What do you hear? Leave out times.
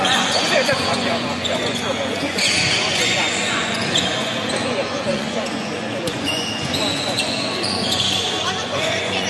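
Basketball game in an echoing sports hall: the ball bouncing on a hardwood court amid footsteps and players' and spectators' voices.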